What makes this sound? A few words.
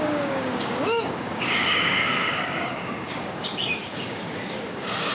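ambience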